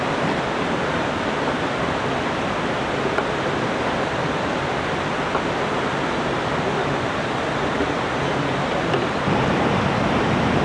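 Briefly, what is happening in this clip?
Steady, loud rush of a flowing river.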